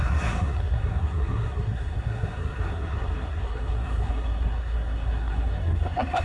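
Distant SUV engine running as it ploughs through deep snow, heard faintly over a steady low rumble.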